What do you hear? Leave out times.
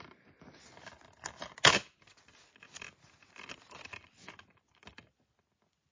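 A plastic DVD case being handled and opened: rustling, scraping and a string of clicks.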